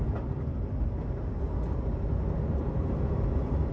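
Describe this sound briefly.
Diesel semi-truck engine and road noise heard from inside the cab as the truck pulls onto the freeway and gets up to speed: a steady low rumble.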